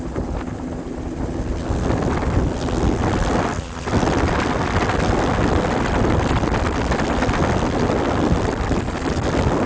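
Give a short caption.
Loud, steady rush of freefall wind buffeting a camera microphone during a skydive from a helicopter.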